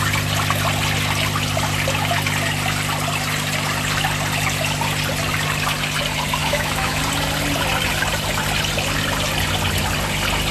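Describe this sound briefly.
Steady trickling and splashing of water returning into a koi pond from its filter outlet and waterfall, with a low steady hum underneath.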